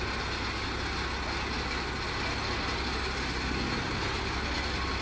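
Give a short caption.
Heavy diesel truck engine idling steadily, a constant low hum with no change in pace.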